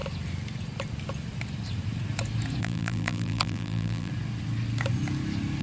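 A metal spoon clicking and scraping against a ceramic plate as it stirs a thick batter and coats banana pieces: a scattered series of sharp little clicks over a low steady hum, with a brief rush of noise near the end.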